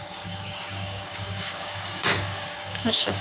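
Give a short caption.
A red silicone spatula stirs and scrapes a thick cooked semolina (rava) mixture around a nonstick pan over a gas flame, with a faint steady sizzle.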